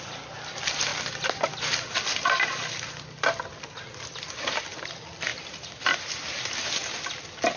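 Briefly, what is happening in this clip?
Dry sticks and branches cracking and clattering as they are gathered into a bundle, with dry leaves rustling and crunching underfoot.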